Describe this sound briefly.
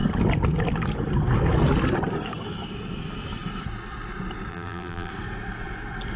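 A diver breathing underwater through a regulator. A hissing inhale alternates with a bubbling, rumbling exhale.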